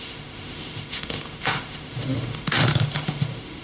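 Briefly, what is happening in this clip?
Handling sounds of a selfie stick and a small wooden block: about five scattered clicks and knocks, some doubled or with a short rattle, as the stick's metal shaft is worked in the block's hole and the pieces are set down on a table.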